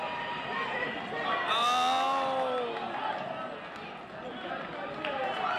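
Spectators shouting and yelling to the wrestlers, several voices at once over one another. The shouting is loudest about one and a half seconds in.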